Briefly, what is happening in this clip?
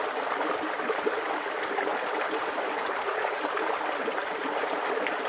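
Small stream running steadily over stones, trickling and gurgling without a break.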